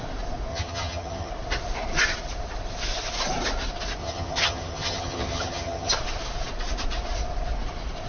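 Fingers digging into and firming gritty potting mix with perlite in a plastic pot while tucking in jade cuttings: scattered short, scratchy rustles over a faint steady hum.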